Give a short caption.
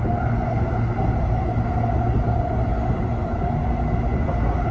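Steady running noise heard inside a JR East E233 series 0 electric train's motor car (MoHa E233-71), running between stations.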